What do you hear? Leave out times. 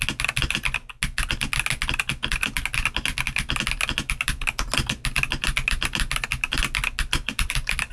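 Continuous fast typing on a Drop CSTM80 mechanical keyboard with Gateron Rose Glacier switches and doubleshot PBT keycaps: a dense stream of key clacks, broken by a couple of short pauses.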